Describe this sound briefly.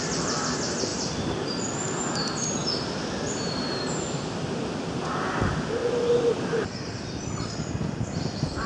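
Woodland birdsong: several small birds singing over a steady outdoor background hiss.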